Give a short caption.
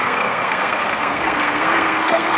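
Police SUVs rolling slowly past at parade pace, a steady mix of engine and tyre noise with faint voices of onlookers.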